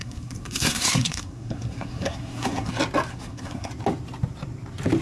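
Cardboard trading-card booster box being torn open along its perforated lid and folded back into a display: a sharp tearing rip about half a second in, then scattered rustles and light taps of cardboard being handled.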